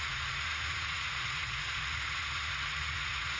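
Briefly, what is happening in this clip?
Steady drone of a Pipistrel Virus ultralight's Rotax 912 engine and propeller in level cruise, under a constant rush of airflow over the outside of the airframe. Nothing changes in pitch or level.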